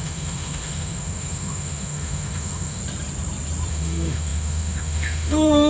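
Steady high-pitched insect chirring, crickets or cicadas, with a short low two-note call about four seconds in and a louder, long call held at one pitch near the end.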